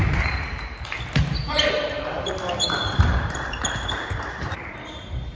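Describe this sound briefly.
Table tennis rally in a large sports hall: the celluloid ball clicking off bats and table in quick succession, with heavy footwork thumps and squeaks from the players' shoes on the floor. Voices sound in the hall along with the play.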